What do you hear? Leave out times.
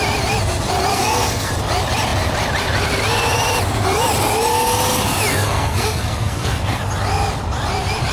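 Outdoor traffic ambience over a steady low hum.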